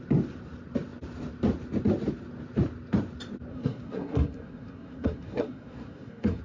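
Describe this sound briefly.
Pillows being fluffed, shaken and set down on a bed: a string of soft thumps with fabric rustle.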